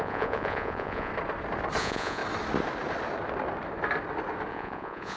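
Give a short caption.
Muller Martini DS 240 three-knife book trimmer running.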